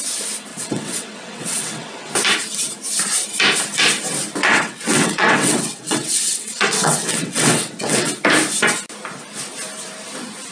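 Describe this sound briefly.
A long, thin wooden rolling pin (oklava) rolling a disc of dough thin on a floured tabletop.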